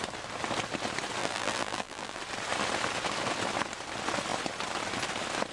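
Hail and rain coming down steadily: a dense hiss packed with many small, sharp ticks of hailstones striking.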